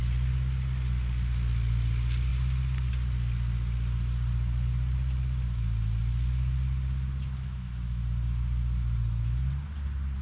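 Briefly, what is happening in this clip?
Ford 8N tractor's four-cylinder engine running steadily under way.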